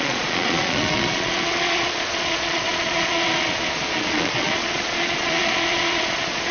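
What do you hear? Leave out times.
Brushed motors and propellers of a small FPV micro quadcopter whining steadily, the pitch wavering slightly with throttle.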